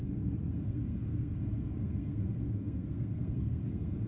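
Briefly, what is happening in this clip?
Steady low rumble inside the cabin of a Boeing 737-800 in flight: the CFM56-7B turbofan engines and air rushing past the fuselage, heard from a window seat just ahead of the wing. The level holds even throughout, with a few faint steady tones over the rumble.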